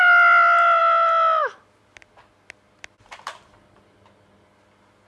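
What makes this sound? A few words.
child's voice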